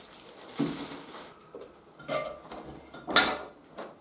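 Small loose parts being handled in a hard plastic tool case: a bag of bolts set down and accessories lifted out, giving a few short clinks and knocks, the loudest about three and a half seconds in.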